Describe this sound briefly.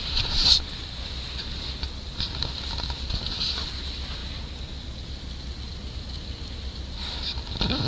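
Nylon puffy-jacket fabric rustling and handling noise as a dog is held and stroked in a lap, over a low steady rumble on the microphone.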